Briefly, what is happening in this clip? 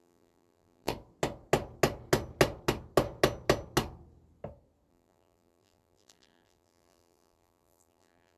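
A hammer tapping a steel roll pin through the hole in a magneto drive gear and shaft, used in place of a taper pin.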